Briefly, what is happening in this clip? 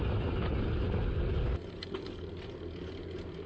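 Wind rushing over a handlebar-mounted camera's microphone on a bicycle descent.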